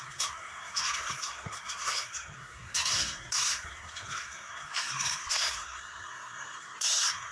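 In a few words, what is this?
clicks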